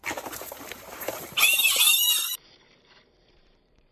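A burst of rustling noise, then about one and a half seconds in a loud, shrill animal squeal with a wavering pitch, lasting about a second.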